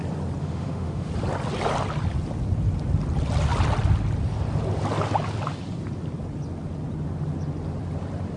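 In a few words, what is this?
sea waves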